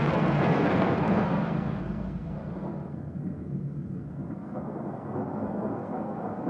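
Rolling rumble of a Challenger 2 tank's 120 mm main gun shot echoing away, loud at first and fading over about three seconds. A quieter low rumble goes on after it.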